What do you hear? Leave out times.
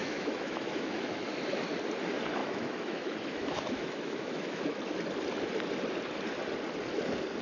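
River water rushing steadily, a constant even flow noise.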